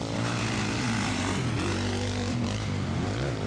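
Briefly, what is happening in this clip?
Several motocross bikes racing close by, their engines revving up and down over one another as they climb and jump a crest of the track.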